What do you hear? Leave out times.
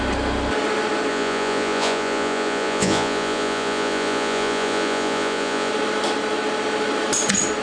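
Steady hum of a powered-up CNC mill's motors and cooling fans, with several steady tones in it, and a few sharp clicks scattered through.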